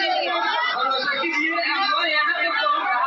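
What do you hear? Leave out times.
Several people talking at once, their voices overlapping without a break.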